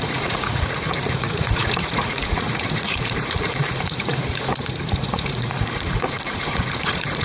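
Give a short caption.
Underwater sound picked up by a submerged camera: a steady rushing hiss of water, peppered with many sharp clicks and crackles and a few soft low thumps of water movement.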